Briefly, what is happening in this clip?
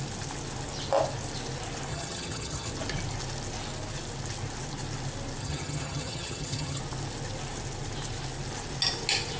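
Vegetables sizzling quietly in a steel pot on a gas stove, over a low steady hum.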